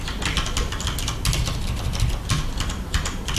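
Computer keyboard typing: irregular key clicks, about three a second, as a word is typed.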